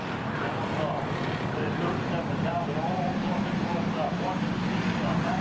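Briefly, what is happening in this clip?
A field of Pure Stock race cars running around a short oval, their engines blending into a steady drone, with people's voices over it.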